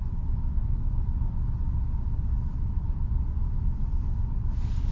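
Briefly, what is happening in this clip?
Steady low rumble of a car's engine and body heard from inside the cabin as it sits in slow traffic.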